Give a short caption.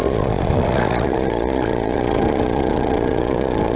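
Go-kart engine heard from on board, running at speed the whole time.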